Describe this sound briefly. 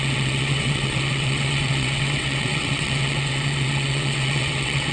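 Cabin noise of a Robinson R44 Raven II helicopter in flight: its Lycoming IO-540 six-cylinder piston engine and rotors make a steady drone with a strong low hum, heard from inside the cockpit.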